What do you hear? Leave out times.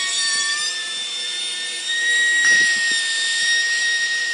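A few light knocks.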